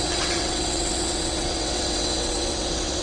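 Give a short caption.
PE plastic sheet extrusion line running: the extruder's drive motor and gearbox and the calender rolls make a loud, steady machine noise with a constant hum and a high whine that hold unchanged throughout.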